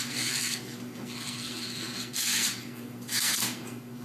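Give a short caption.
Lego Mindstorms NXT motors of a Tilted Twister Rubik's-cube-solving robot whining as it moves the cube and its sensor arm to scan the cube's colours.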